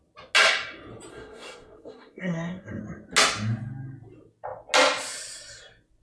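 Three sharp bangs: about half a second in, past the middle and near the end. Each dies away quickly.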